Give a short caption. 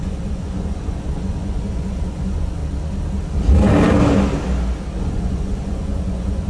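Porsche Cayenne S 4.8-litre V8 running just after a cold start, heard at the exhaust.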